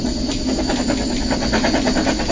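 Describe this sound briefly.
Handheld torch flame running with a steady hiss and a faint high whine.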